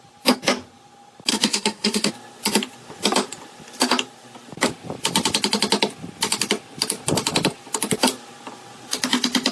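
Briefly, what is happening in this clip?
Wooden mallet striking a chisel to chop out a bow-tie (butterfly key) recess across a crack in a wooden slab: sharp knocks, some single and some in quick runs of taps, with short pauses between.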